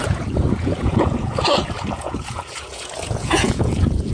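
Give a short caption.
A dog wading and splashing through shallow sea water.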